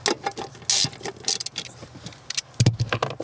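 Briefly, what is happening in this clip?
Scattered clicks, taps and rattles of a car ECU's metal case and its plastic wiring-harness connectors being handled and pulled out from under the dash.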